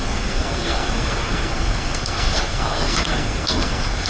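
A handful of faint, separate computer mouse clicks, most of them in the second half.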